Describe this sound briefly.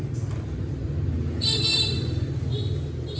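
Several short, high-pitched squeaks from a baby monkey over a steady low rumble.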